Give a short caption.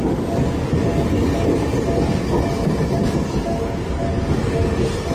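A Tokyu electric train running slowly through a level crossing, the wheels clicking over the rails.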